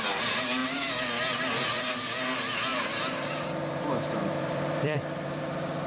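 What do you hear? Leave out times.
Pneumatic die grinder with a sanding disc grinding the edge of a flared steel wheel arch.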